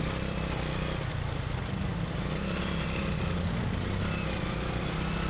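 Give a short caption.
Motorcycle engine running while being ridden, its pitch stepping up and down with the revs.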